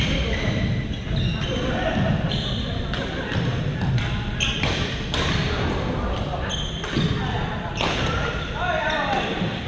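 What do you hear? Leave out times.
Badminton rackets hitting shuttlecocks and players' footfalls on a gym floor, many sharp knocks across several courts at once, over a steady background of players' voices in a large hall.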